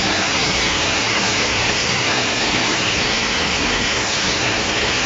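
Steady rush of falling water from a nearby waterfall, an even hiss with no breaks.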